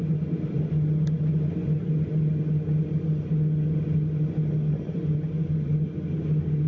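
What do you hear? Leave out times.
Inside the passenger cabin of an Embraer EMB 120 Brasilia on approach, its turboprop engines and propellers drone loudly and steadily, with a strong low hum.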